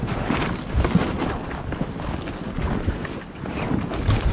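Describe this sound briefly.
Footsteps in snow and branches brushing and scraping against the camera and carried gear while pushing through thick brush, an irregular run of rustles and soft strikes.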